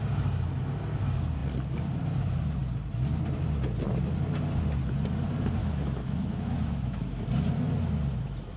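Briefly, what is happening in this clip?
Caged Jeep Wrangler TJ's engine working under load as it crawls up a rocky ledge, with a steady low rumble.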